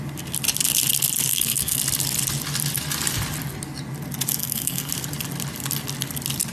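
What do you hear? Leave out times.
A knife blade cutting and scraping through scored bars of soap.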